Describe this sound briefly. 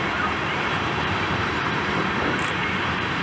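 Freight train tank cars rolling past: a steady rumble of steel wheels on rail.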